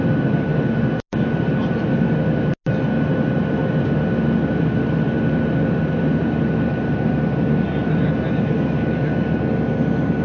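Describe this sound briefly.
Steady noise of a Boeing 737-800's CFM56 jet engines heard from inside the cabin, with a steady whine above the rumble.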